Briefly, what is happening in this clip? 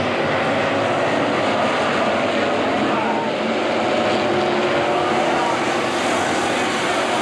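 A pack of dirt-track sport modified race cars running at racing speed: loud, continuous engine noise that swells and fades as the field comes past and goes round the oval.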